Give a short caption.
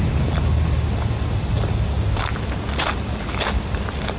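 Insects chirring steadily in the grass as a high, even hiss, with scattered footsteps crunching on gravel.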